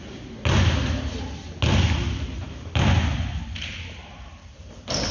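A basketball bounced three times on a hardwood gym floor, about a second apart, each bounce echoing in the hall. These are a free-throw shooter's deliberate dribbles before the shot.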